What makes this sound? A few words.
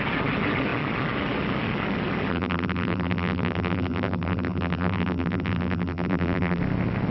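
aircraft engine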